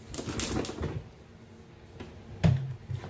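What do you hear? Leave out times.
Handling noise: scattered knocks and clatter as a plate and other things are moved and set down on a table.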